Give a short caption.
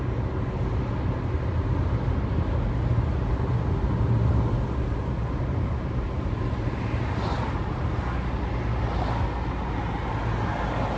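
Steady low road and engine rumble of a car being driven, heard from inside the cabin.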